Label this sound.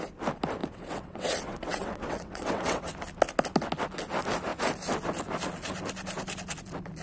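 paintbrush on canvas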